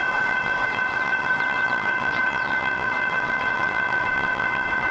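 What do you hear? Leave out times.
Railroad crossing warning bell ringing steadily in fast, even strokes.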